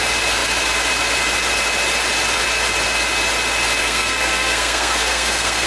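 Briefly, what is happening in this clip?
Mercedes engine with KE-Jetronic fuel injection running steadily at raised revs, held up for the EHA current test.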